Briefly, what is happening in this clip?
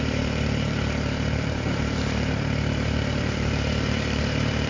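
Small four-stroke gasoline outboard motor running steadily at a constant speed, pushing a kayak across open water, with a haze of wind and water noise over it.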